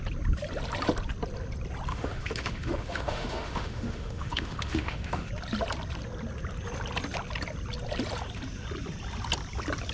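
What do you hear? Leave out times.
Kayak being paddled across calm water: small splashes and drips from the paddle and water lapping at the hull.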